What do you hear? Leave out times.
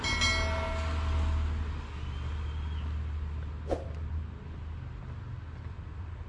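Street traffic.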